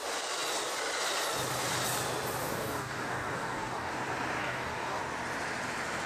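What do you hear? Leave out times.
Diesel locomotive horn sounding two long blasts.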